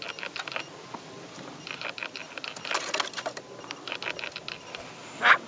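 Black-billed magpie's claws tapping and scratching on a car's metal hood as it hops and shifts about, in quick clusters of light ticks, with one louder, sharper sound a little before the end.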